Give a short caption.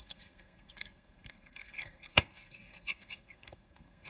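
Handling noise from the plastic housing of an opened EST Genesis speaker strobe: scattered clicks and light scraping as the parts are touched and moved.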